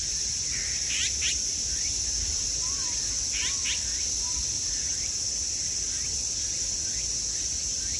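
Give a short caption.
Steady high-pitched drone of insects.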